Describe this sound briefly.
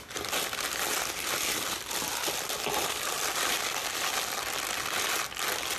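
Tissue paper crinkling and rustling as it is unwrapped by hand inside a cardboard box, with scattered sharp crackles.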